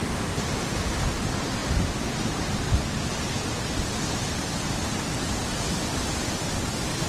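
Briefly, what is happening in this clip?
Steady rushing noise of heavy ocean surf breaking over a reef and washing white water across the rocks.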